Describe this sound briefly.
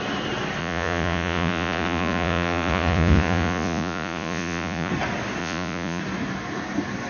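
Small electric utility vehicle rolling along a concrete tunnel floor: a steady rumble with a few knocks, echoing in the tunnel.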